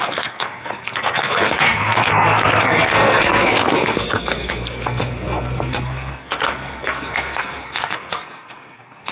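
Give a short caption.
Typhoon wind and rain on a cellphone microphone: irregular crackling and tapping throughout.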